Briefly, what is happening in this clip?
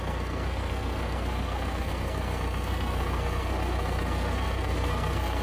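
John Deere 1640 tractor's diesel engine idling steadily, slowly getting louder.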